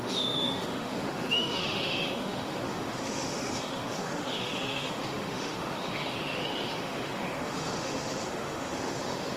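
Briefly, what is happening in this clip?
Songbirds calling and singing from the shoreline reeds.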